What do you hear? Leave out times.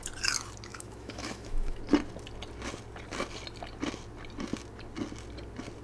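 Close-up chewing of potato chips dunked in tomato soup: repeated crunching bites and chewing.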